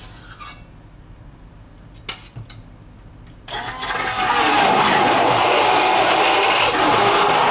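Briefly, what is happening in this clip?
A few light clicks and knocks.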